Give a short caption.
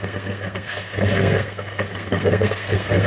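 Electric linisher (belt sander) running with a steady motor hum, with irregular surges of sanding noise as small wooden pieces are pressed against the belt.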